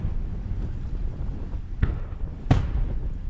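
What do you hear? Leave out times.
Aerial firework shells bursting: about five sharp booms at uneven intervals, each trailing off in a rumbling echo, over a steady low rumble.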